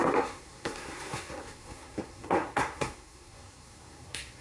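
Eggs being cracked against the rim of a glass mixing bowl: a quick run of sharp taps right at the start, two or three more sharp taps in the middle, and one lighter click near the end.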